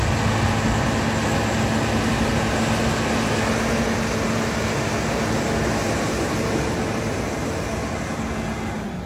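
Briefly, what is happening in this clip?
A heavy vehicle running.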